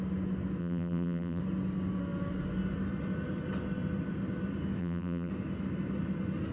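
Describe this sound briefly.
Natural-gas-powered garbage truck engine running with a loud, steady hum.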